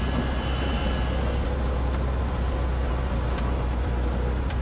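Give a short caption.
Cessna 172 rolling out on a concrete runway just after landing: the engine and propeller idle with a steady low hum, mixed with the rumble of the wheels on the runway.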